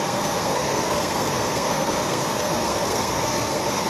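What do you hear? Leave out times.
River rapids: whitewater rushing steadily over and around boulders.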